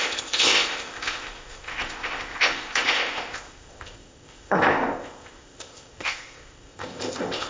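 Hand chain hoist rattling and clicking as its chain is pulled, then a single sharp, loud knock about four and a half seconds in, followed by smaller knocks and handling noises on the fibreglass hull.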